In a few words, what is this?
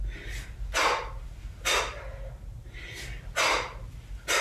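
breathing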